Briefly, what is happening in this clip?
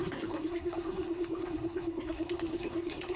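Light clicks and scratches of a screwdriver turning small screws into the brush end plate of a starter motor, over a steady hum that wavers slightly in pitch.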